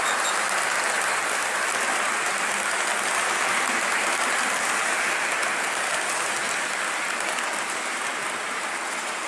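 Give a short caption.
OO/HO scale model freight train rolling past on the layout's track: a steady rushing rattle of wheels on rail.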